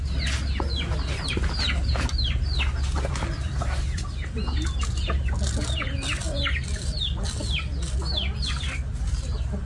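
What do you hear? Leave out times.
Farmyard chickens clucking.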